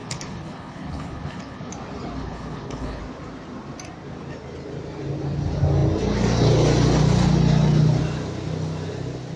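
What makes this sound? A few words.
vehicle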